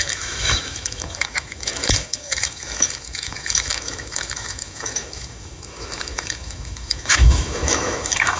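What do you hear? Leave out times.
Pliers cracking a blue crab's claws and shell.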